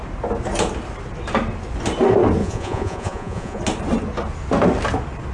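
A few separate knocks and clunks, the loudest about two seconds in, as a person climbs onto a garden tractor's seat and grips the steering wheel; the engine is not yet running.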